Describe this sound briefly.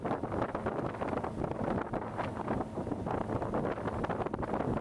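Wind buffeting the microphone of a moving boat: a loud, steady, gusting rush.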